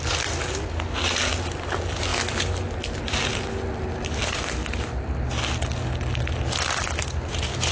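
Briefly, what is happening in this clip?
Footsteps crunching and crackling irregularly through dry leaves and brush.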